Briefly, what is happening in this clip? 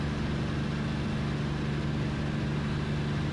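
P-51 Mustang's Merlin V12 engine running steadily, heard from inside the cockpit as a loud, even drone over a dense rush of noise.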